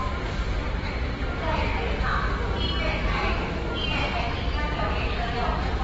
Yilan Station, Taiwan - In the station hall
Station Message Broadcast, In the station hall